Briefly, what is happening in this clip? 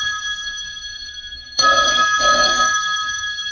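Analog telephone bell ringtone.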